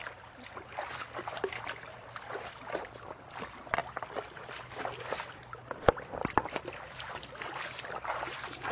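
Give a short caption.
Water splashing and trickling in a shallow rocky stream as hands work in the water and feet wade.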